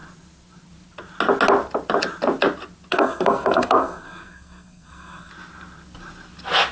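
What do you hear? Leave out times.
Angled sash paintbrush being dipped into a small can of paint and tapped against the can, making two quick runs of clicks and knocks.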